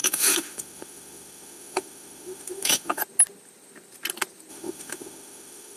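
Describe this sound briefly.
Scattered sharp clicks, taps and short rattles of small tools and parts handled on a workbench, including side cutters working at an electric shaver's circuit board, over a faint steady hum.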